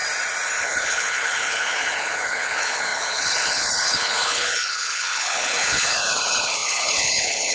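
Bosch GKS 190 circular saw with a multi-material blade cutting through a plastic panel, a steady hissing rush.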